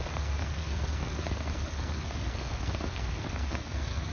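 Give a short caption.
Heavy rain pouring onto a paved street and pavement: a steady, dense hiss with many small, sharp drop hits, over a low rumble.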